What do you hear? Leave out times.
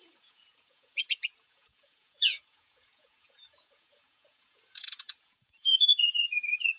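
Brown-chested jungle flycatcher singing.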